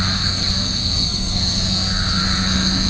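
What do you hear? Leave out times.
Night-time outdoor ambience: a steady high-pitched insect drone.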